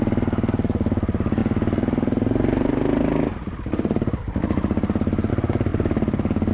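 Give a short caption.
Honda Montesa Cota 4RT 260 cc four-stroke single-cylinder trials bike engine running under way at low to middling revs. The engine speed rises and falls with the throttle, and it dips briefly several times where the throttle is closed for a moment.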